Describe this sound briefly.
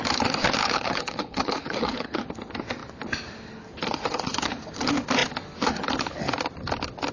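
Handling noise from a Nerf Quadshot blaster and the camera mounted on it, swinging as it is carried.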